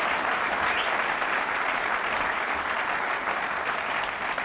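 Large arena audience applauding steadily, a dense wash of many hands clapping.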